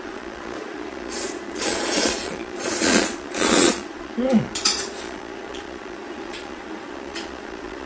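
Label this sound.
slurping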